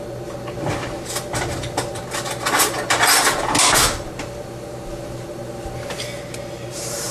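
A run of knocks and clatter of household objects being handled, loudest around the middle, over a steady low hum. A short hiss follows near the end.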